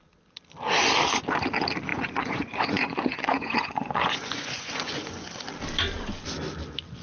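Close-miked eating of spicy stir-fried instant noodles: a loud slurp about a second in, then wet chewing and smacking with more slurping of the noodles.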